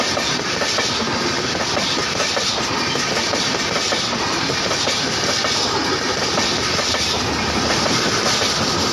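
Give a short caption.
Brindavan Express passenger coaches running past at speed, a steady loud rush and rattle of wheels on the rails.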